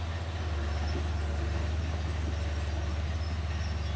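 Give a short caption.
Diesel engine of a small earthmoving machine working under load, its pitch rising and falling again and again as the throttle opens and eases off.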